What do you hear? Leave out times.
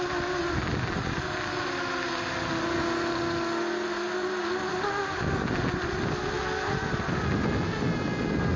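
Blade 200 QX quadcopter's motors and propellers whining, picked up by a camera mounted on the craft.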